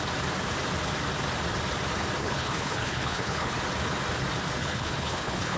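Diesel coach engines idling while the coaches stand parked with engines left running: a steady low rumble.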